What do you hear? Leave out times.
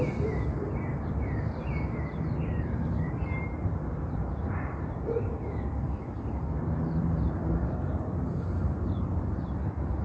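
Open-air ambience.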